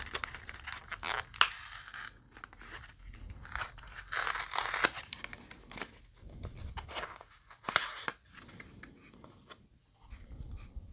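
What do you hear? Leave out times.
Paper being torn open and crinkled.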